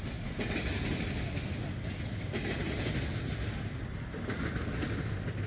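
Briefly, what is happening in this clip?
Double-stack container freight train passing close by: a steady heavy rumble from the well cars rolling past, with recurring clacks of the wheels over the rail joints.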